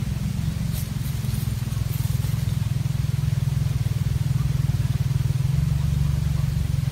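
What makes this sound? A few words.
background rumble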